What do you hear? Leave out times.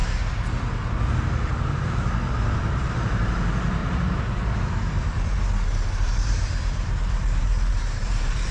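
Steady low rumble of motor vehicle traffic, with no speech over it.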